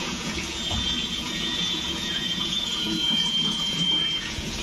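Battery-powered toy trains running: a small motor hum with a steady high-pitched tone from about a second in, lasting about three seconds.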